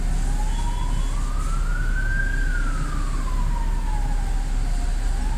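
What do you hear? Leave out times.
A siren wailing slowly.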